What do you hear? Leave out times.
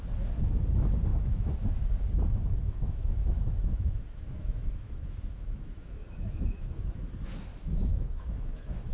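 Wind buffeting the microphone: a loud, uneven low rumble that swells and eases in gusts.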